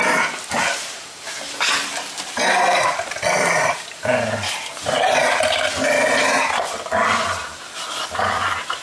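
Vizslas, smooth-coated and wire-haired, play-growling in repeated bursts of a second or less as they wrestle.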